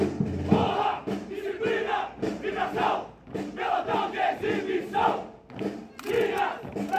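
A large group of soldiers shouting a marching chant in unison, in short rhythmic bursts about once a second.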